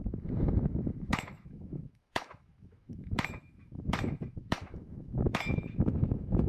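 Handgun shots fired at the steel plates of a dueling tree, about seven shots spaced roughly a second apart. Several are followed by the brief ring of a hit steel plate.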